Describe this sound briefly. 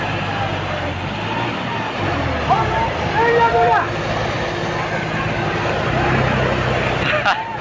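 John Deere 5405 tractor's diesel engine running loudly and steadily.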